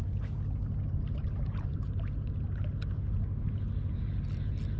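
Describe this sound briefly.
Steady low rumble of wind buffeting the microphone.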